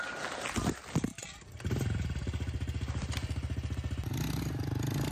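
Two knocks, then a small dirt bike's engine starts about one and a half seconds in and runs with a fast, even putter, revving up a little about three and a half seconds in as the bike pulls away.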